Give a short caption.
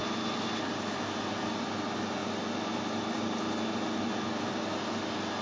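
Metal lathe running while screw-cutting a 1.75 mm pitch thread in a mild steel shaft, a steady motor and gear hum.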